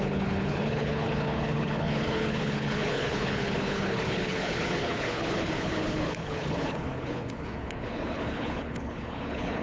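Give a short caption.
Cabin sound of a 1990 Gillig Phantom transit bus under way, its Cummins L-10 diesel driving through a Voith D863.3 automatic transmission. The engine note climbs steadily as the bus gathers speed.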